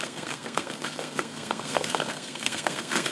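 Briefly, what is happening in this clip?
Quick crinkling and light clicking from plastic ball-pit balls and the nylon fabric of a pop-up play tent, disturbed by a sheltie puppy and a cat moving through them.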